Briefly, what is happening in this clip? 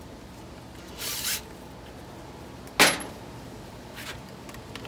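Cordless impact driver with a socket on an extension hammering in several short bursts as it backs out the 12 mm intake manifold bolts on a Suzuki four-cylinder outboard. Single sharp clicks and knocks fall between the bursts.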